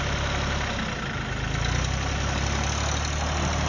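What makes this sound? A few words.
tractor engine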